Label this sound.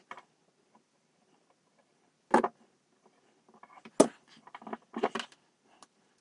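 tool handling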